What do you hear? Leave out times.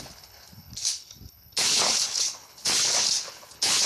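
Gunshots at an outdoor range.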